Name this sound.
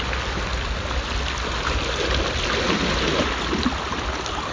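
water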